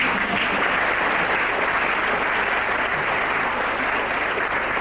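Audience applauding in a hall: steady, dense clapping.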